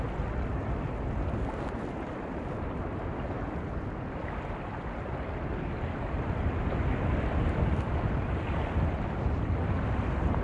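Wind buffeting the microphone as a low rumble, over the steady wash of shallow sea water at the shore; the gusts grow stronger in the last few seconds.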